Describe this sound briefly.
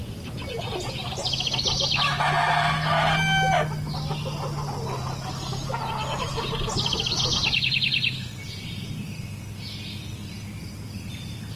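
Chickens clucking.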